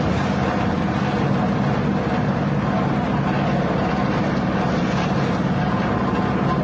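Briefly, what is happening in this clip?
Elephant-grass chopper machine running steadily, its motor driving the chopper blades as grass stalks are fed into the side chute and chopped.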